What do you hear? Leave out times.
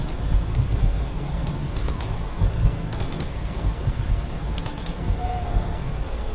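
Computer keyboard and mouse clicks while code is edited.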